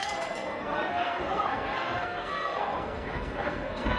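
Boxing ring bell ringing to start the round. Its bright metallic ring fades within about the first second, over a crowd shouting and chattering.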